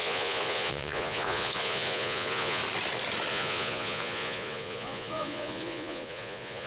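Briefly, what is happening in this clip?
Mountain bike rolling over a rocky desert track: a hiss of knobby tyres on gravel with small rattles and clicks, mixed with wind on the microphone.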